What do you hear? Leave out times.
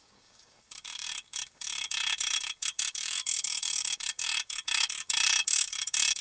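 Pliers squeezing small steel clips onto the metal flange of a car fuel tank.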